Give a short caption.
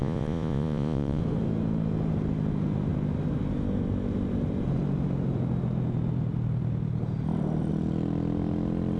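Single-cylinder four-stroke engine of a 2021 Boom Vader mini bike (Grom clone) with a 141 cc big-bore kit and Nibbi carburettor, running under way. It revs up through the gears.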